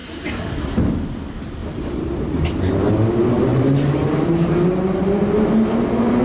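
Moscow metro 81-717.5 train pulling out of a station, heard from inside the car. There is a single clunk about half a second in. Then the traction motors give a whine that rises steadily in pitch as the train accelerates, over the rumble of the car.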